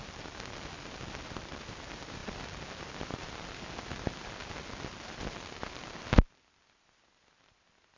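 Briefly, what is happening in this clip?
Steady hiss and crackle of a soundless archive film transfer, flecked with small clicks.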